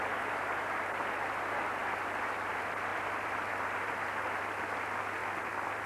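Large theatre audience applauding: dense, steady clapping that thins near the end.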